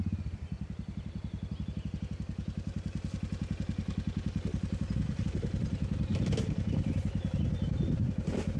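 Yamaha XT660Z Ténéré's single-cylinder four-stroke engine running with an even, rapid thump as the motorcycle approaches on a dirt track, growing steadily louder. Two sharp clicks stand out, about two-thirds of the way in and again two seconds later.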